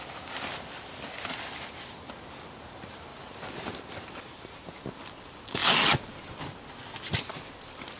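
Scattered small clicks and rustles of handling, with one short loud rasp about five and a half seconds in.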